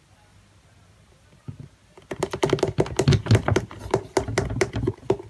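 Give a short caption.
Rapid tapping and scratching on a clear plastic storage drawer with a kitten inside, coming in several bursts of quick clicks and knocks.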